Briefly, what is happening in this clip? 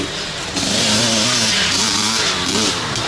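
Youth dirt bike engines revving up and easing off as riders pass one after another, pitch rising and falling with each shift and pass.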